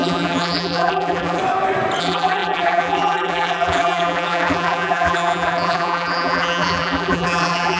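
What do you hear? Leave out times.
Basketball game in a gym.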